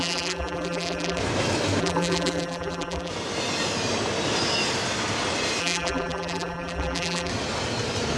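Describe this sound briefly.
Double-stack container well cars of an intermodal freight train rolling past.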